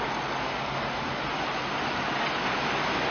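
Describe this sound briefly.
Steady wash of choppy sea water, with a faint low steady hum underneath.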